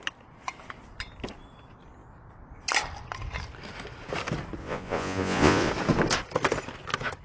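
Cardboard boxes and packaging being rummaged through by gloved hands in a dumpster: a few scattered clicks at first, then about three seconds in a sharp knock followed by steady rustling, crackling and light knocks as boxes are shifted and one is lifted out.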